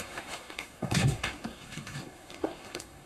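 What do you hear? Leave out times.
Tarot cards being handled: scattered light taps and slides of cards.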